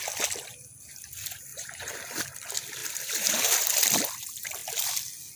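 Wet mud and water splashing and sloshing as a long-handled spade digs into a flooded paddy field and heaps mud onto the field bund. The splashing is loudest in a longer stretch about halfway through.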